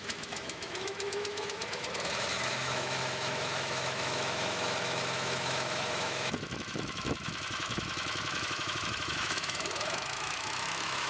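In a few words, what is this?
small engine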